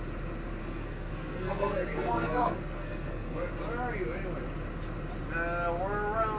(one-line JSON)
{"title": "Montreal: Monkland to Sherbrooke (bus #19) - Monkland to Sherbrooke (bus #19)", "date": "2008-11-11 17:00:00", "description": "equipment used: Sansa e200 w/ Rockbox\nRiding the 17 bus south from CDN to NDG with some drunks from Laval and a few crotchety Jamaican ladies", "latitude": "45.48", "longitude": "-73.62", "altitude": "73", "timezone": "America/Montreal"}